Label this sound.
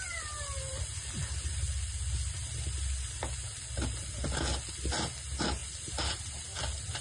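cat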